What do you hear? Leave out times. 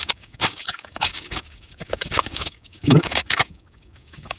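Glued plywood pieces being fitted together and clamps set on them by hand: irregular light clicks, taps and knocks of wood and clamp parts, with brief scrapes.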